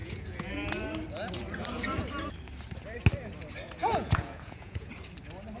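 Players shouting and calling out during a pickup soccer game, with a sharp thud of the ball being kicked about three seconds in and another about a second later.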